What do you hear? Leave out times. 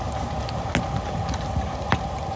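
Campfire of split firewood burning and crackling, with a few sharp pops.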